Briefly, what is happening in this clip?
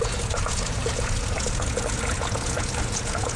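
Water pouring and trickling into a pond, heard through an underwater camera: a steady splashing flow with a low rumble and many scattered small clicks.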